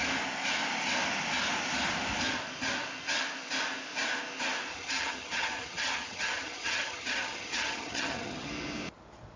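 Exhaust of a 1952 VR Class Tk3 steam locomotive, chuffing steadily at about two beats a second as it moves slowly. About nine seconds in, the chuffing cuts off to a quieter steady background noise.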